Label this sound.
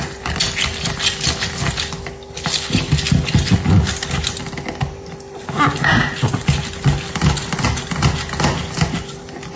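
citrus juicer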